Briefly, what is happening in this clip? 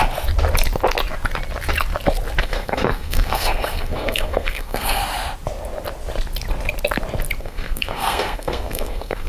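Close-miked eating by hand: wet chewing and mouth clicks of fufu with ogbono soup, with sticky squishes as fingers work the soup. A few low thumps stand out.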